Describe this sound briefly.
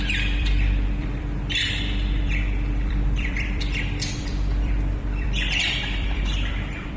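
Caged pet birds, a budgerigar among them, calling in short squawks and chirps, a dozen or so at irregular intervals, over a steady low hum.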